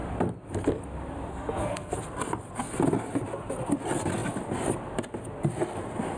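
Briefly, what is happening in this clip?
A cardboard sneaker box and its tissue paper being handled: irregular rustling and crinkling with scattered sharp clicks and knocks as the lid comes off and the shoe is uncovered.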